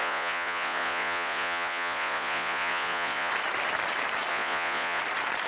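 Large studio audience applauding with steady, dense clapping.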